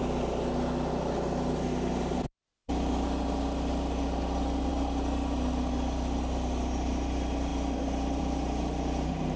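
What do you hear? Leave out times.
Woodland Mills HM130 portable bandsaw mill's gasoline engine running steadily.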